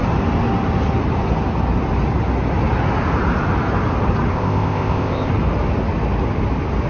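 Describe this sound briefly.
Steady outdoor background noise: an even low rumble with no distinct events.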